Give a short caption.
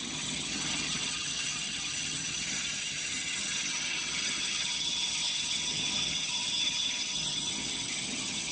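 Bench grinder running with a steady high whine while a small lathe tool bit for a boring bar is held against its wheel and ground sharp.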